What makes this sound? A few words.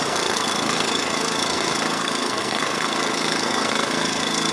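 generator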